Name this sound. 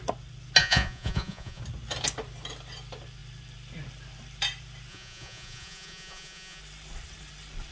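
spice shaker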